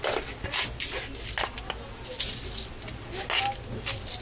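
A few faint, sharp clicks and taps at irregular intervals as salt is added to a metal cooking pot of raw lentils and vegetables.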